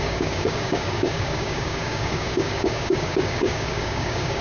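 Leather battery case knocked against the edge of a wooden block to work the battery cell loose: a first run of five uneven light knocks, then after a pause a run of five evenly spaced knocks at about four a second.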